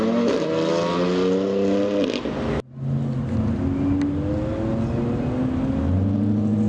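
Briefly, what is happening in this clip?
Cars accelerating away one after another, their engine notes climbing in pitch through the gears.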